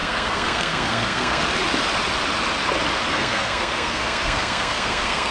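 Running water of a small creek, a steady rushing, with one short knock just after the start.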